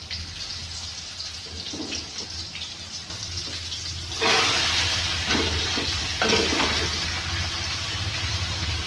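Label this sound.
frying oil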